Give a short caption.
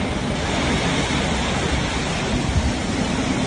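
Storm wind and heavy wind-driven rain under a metal carport roof, a steady loud rush of noise.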